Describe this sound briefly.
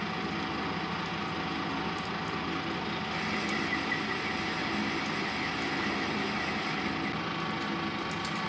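Metal-turning lathe running, its cutting tool turning a bolt.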